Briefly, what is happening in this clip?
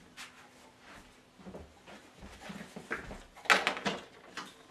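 Metal binder clips being unclipped from a wooden drawing board and set down: an irregular series of sharp metallic clicks and clatters.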